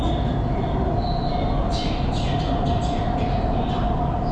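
Changzhou Metro Line 1 train running at speed on an elevated line, heard from inside the car: steady wheel and running rumble with a steady hum over it.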